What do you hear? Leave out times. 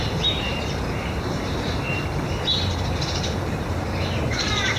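Several birds calling.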